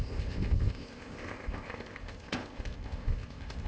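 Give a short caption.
Mountain bike riding down a dirt singletrack: a steady low rumble of wind on the microphone and tyres rolling over dirt and small rocks, with many short clicks and knocks as the bike rattles over bumps.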